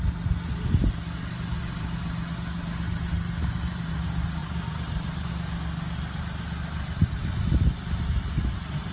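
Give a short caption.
Mitsubishi Minicab kei truck's small engine idling steadily, with irregular low rumbles over it.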